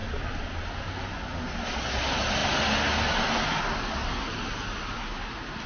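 A car passing on the street: its tyre hiss swells to a peak about halfway through and fades away, over a steady low traffic rumble.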